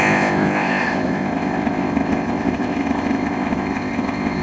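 The twin engines of a Hangar 9 B-25 Mitchell RC model running at low throttle. The pitch rises and dips briefly in the first second, then holds steady.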